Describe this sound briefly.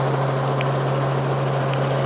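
Helicopter engine and main rotor running, heard from inside the cabin: a loud, steady drone with a strong low hum that holds through the descent to landing.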